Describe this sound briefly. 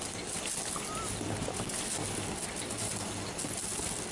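Soft, irregular taps and rustles of a six-week-old Bengal kitten's paws pouncing and scrambling on a textured bedspread while it bats at a feather wand toy.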